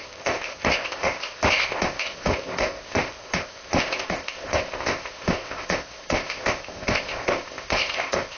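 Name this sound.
punching ball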